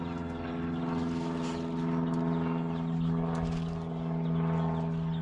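A steady engine drone holding one unchanging pitch, slowly swelling and easing in loudness.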